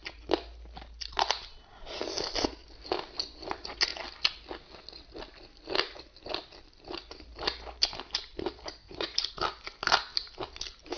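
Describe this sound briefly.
A person chewing cold boneless chicken feet in a spicy cucumber-and-onion salad, close to the microphone. It is a steady run of crisp crunches.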